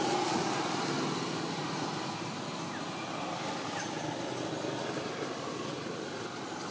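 Steady outdoor background noise, an even rumble and hiss with no distinct events, loudest near the start and slowly fading.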